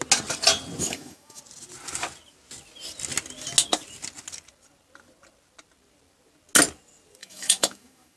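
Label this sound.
desoldering pump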